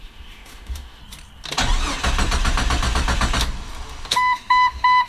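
Jeep Cherokee XJ's starter cranking the engine in an even, rapid rhythm for about two seconds and then stopping, without the engine catching: a crank-no-start, which the owner traces to a dead fuel pump. Then the dashboard chime beeps four times, with a click at the end.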